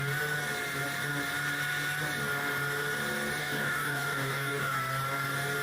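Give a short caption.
Random orbital sander with a dust-extraction hose running steadily with a high whine while sanding body filler on a car panel.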